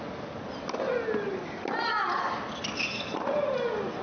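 Tennis ball struck by rackets in a rally: three sharp hits about a second or so apart, each followed by a short falling grunt from the player.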